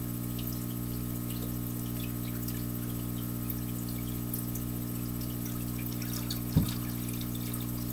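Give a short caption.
Water poured in a steady stream from a pitcher into a filled aquarium, over a steady low electrical hum.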